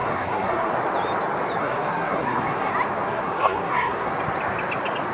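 Steady wash of river water, with several short bird calls scattered over it.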